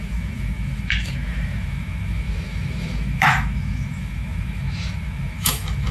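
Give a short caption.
Watercolour brush working in a paint box, picking up paint from the pans: five light taps and wet dabbing sounds.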